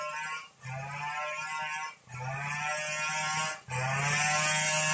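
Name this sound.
chainsaw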